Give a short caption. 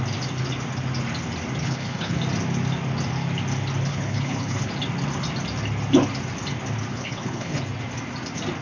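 Water running steadily from a garden hose.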